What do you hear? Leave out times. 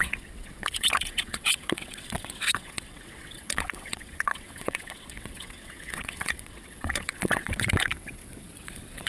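Underwater sound picked up by a GoPro in its housing: a low water rumble with scattered sharp knocks.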